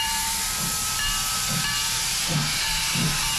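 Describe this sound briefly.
Oil-burning 0-4-0 tank steam locomotive Santa Cruz Portland Cement No. 2 hissing steam as it starts to move slowly.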